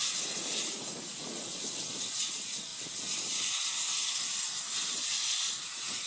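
Steady hiss of steam escaping from a standing Great Western Railway steam locomotive.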